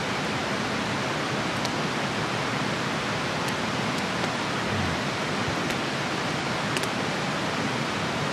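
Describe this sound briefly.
Steady, even rush of distant flowing water, with a few faint ticks here and there.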